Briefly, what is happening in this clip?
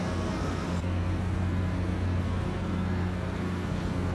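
Harbour crane machinery running with a steady low hum while a shipping container is lifted.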